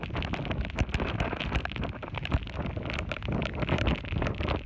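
Hurricane storm-surge waves crashing and water rushing, with strong wind buffeting the microphone in constant rough gusts.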